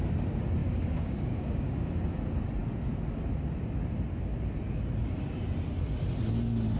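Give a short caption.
Low, steady rumble of a CSX manifest freight train fading as it moves away from the crossing, with road traffic starting to pass.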